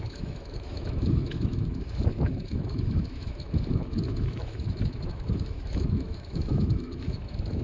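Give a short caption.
Bicycle riding along a paved road.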